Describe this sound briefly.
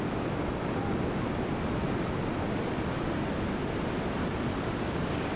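Ocean surf breaking in a steady roar, mixed with wind on the microphone.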